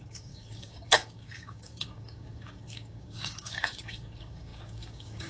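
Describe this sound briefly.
Close-miked eating: chewing and biting into corn on the cob, with scattered sharp clicks over a faint steady low hum.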